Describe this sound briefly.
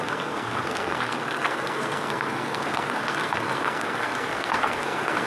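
A car rolling slowly past on a slushy street.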